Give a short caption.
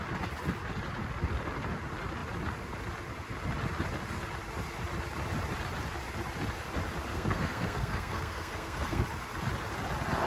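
Ride noise inside a moving passenger train: a steady rush of wind with the wheels knocking over the rails.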